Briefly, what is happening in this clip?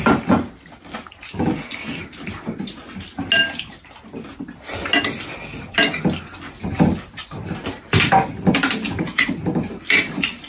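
Scattered clinks and scrapes of metal plates and a spoon as several people eat rice and curry, a few of the clinks sharp and ringing.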